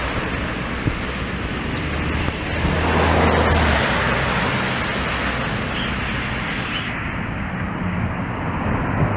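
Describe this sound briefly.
Road traffic passing on a wet road: a steady hiss of tyres that swells and fades as vehicles go by.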